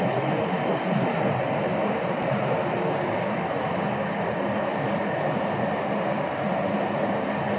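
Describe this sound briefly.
Steady, loud drone of running machinery on an oil drilling rig.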